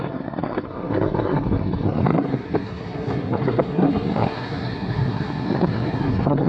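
Wind buffeting the microphone of a camera riding in a moving vehicle, in uneven gusts, over the rush of traffic and the vehicle's own running noise.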